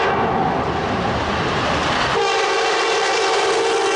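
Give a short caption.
Amtrak Piedmont push-pull passenger train passing with its multi-note chime horn sounding.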